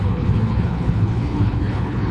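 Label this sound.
room tone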